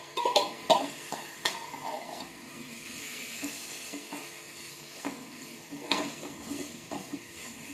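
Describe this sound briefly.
Marinated chicken liver going into hot oil in a frying pan.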